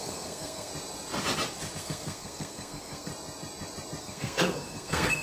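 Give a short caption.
Treadmill running at high speed.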